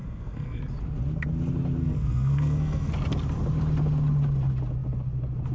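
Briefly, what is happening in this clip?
Toyota FJ Cruiser's V6 engine heard from inside the cabin while driving off-road, its pitch repeatedly rising and falling as the throttle comes on and off.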